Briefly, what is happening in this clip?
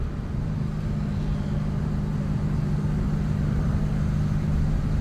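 A road vehicle under way, heard as a steady rumble of engine and road noise.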